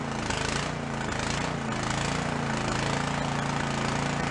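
Small engine of a Troy-Bilt rear-tine tiller running steadily, just started on choke and warming up. Its pitch wavers slightly in the first couple of seconds, then settles.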